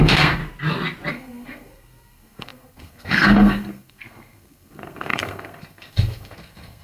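Empty plastic jug knocked, batted and scraped across the floor by a Siberian husky puppy at play, giving irregular hollow plastic knocks and clatters, the loudest just after the start and again about halfway through.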